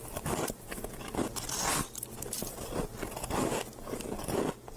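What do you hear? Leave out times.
Close-up biting and chewing of a lump of soft white ice: repeated irregular crisp, crackling crunches.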